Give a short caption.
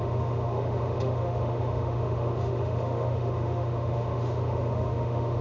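Steady low mechanical hum with a faint hiss above it.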